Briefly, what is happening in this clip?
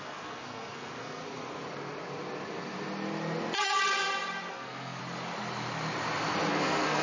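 Scania K420IB coach's diesel engine running as the bus pulls away and drives past.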